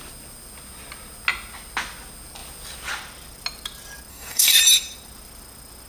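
Metal pieces being handled on a milling machine table: a soft rustle, a few light clicks and knocks, then a quick cluster of sharp metallic clinks about four and a half seconds in as metal is set against metal.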